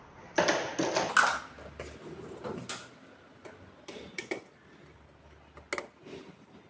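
Clicks and rattles of small plastic parts being handled at a lithium battery cabinet's terminal. A quick flurry comes about half a second in, then single clicks every second or so.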